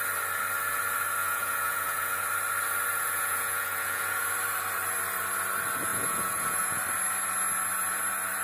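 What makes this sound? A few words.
vacuum pump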